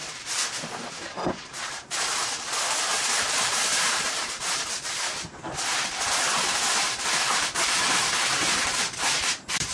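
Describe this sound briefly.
Aluminium foil crinkling and rustling as it is pressed down and crimped around the rims of baking dishes.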